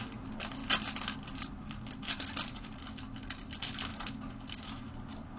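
Foil trading-card pack wrapper crinkling in the hands, then a stack of cards being handled, in faint scattered rustles and clicks over a steady low hum.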